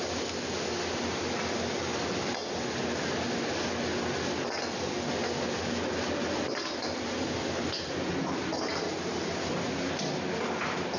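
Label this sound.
wok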